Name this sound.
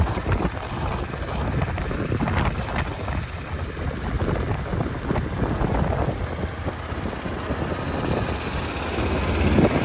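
tractor engine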